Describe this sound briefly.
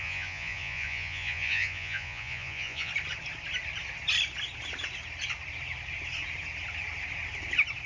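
A large flock of young white broiler chickens calling together in a dense, steady chorus, with a few sharper individual calls standing out now and then. A steady low hum runs underneath.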